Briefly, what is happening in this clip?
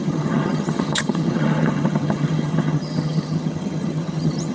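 Outdoor lake ambience: a few short, high bird calls over a low, steady background rumble.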